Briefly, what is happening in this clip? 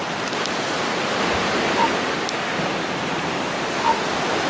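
Steady rush of sea surf breaking on the shore.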